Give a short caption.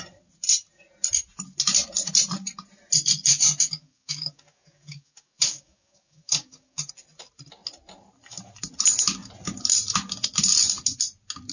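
Hand wrench working the blower motor's mounting-bracket bolt loose: bursts of rapid metallic clicks, with short pauses between the bursts.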